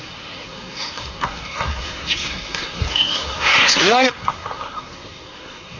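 Table tennis rally: the plastic ball clicking sharply off the bats and the table, a hit about every half second, then a few lighter bounces after the point ends.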